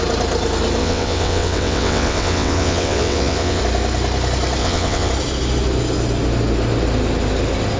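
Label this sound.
truck engine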